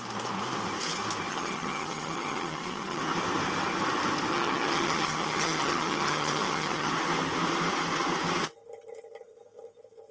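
Electric countertop blender running, its blades grinding raw chicken pieces with a little oil into a paste. It runs loud and steady, then switches off suddenly about eight and a half seconds in.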